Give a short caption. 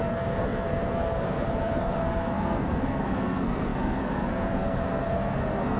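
Farm tractor's diesel engine running steadily under load as it hauls and tips a silage trailer.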